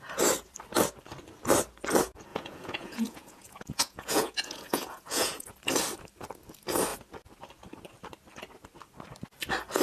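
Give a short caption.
Close-miked eating of instant noodles: wet chewing and lip smacks in a quick irregular series, with several longer slurps as strands of noodles are drawn into the mouth.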